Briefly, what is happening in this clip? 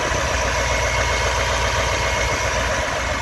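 Duramax 6.6 L turbo-diesel V8 idling steadily, heard with the hood open.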